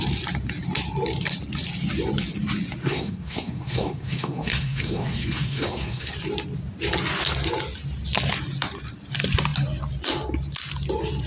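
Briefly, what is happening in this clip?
Plastic instant-noodle seasoning sachets being torn open, crinkled and shaken over noodles in a steel bowl, with scattered clicks and taps.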